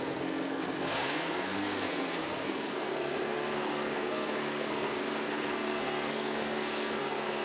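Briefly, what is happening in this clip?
A newly swapped-in 2.4-litre engine in a 1991 Jeep Wrangler running steadily.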